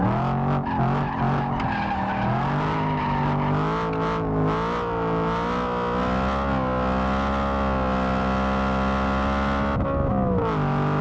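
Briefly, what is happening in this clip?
BMW E92 M3's V8 engine driven hard on track, revs rising and falling through the corners.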